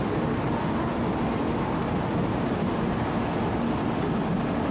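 Shinkansen train moving past the platform: a steady rumble of wheels and running gear with a faint low hum.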